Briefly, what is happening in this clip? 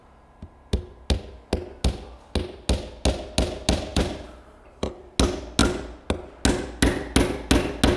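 Small hammer driving a nail through plywood into the timber frame of a beehive floor. A light tap sets the nail.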